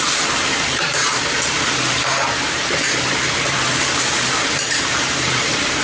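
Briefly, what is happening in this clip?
Chicken with curry powder sizzling in a pan while a spoon or spatula stirs it, with scattered scrapes and knocks against the pan.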